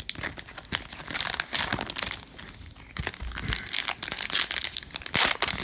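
Foil wrapper of a Panini Prizm card pack crinkling in the hands, then torn open at the seam: a run of irregular sharp crackles and tearing that grows denser and louder over the last few seconds, the loudest rip about five and a half seconds in.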